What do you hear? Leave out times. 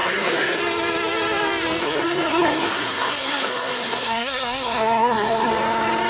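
Engines of radio-controlled racing boats running flat out across the water.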